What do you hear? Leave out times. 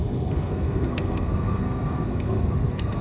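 Road noise inside a car's cabin while cruising on a highway: a steady low rumble of tyres and engine, with a few faint clicks.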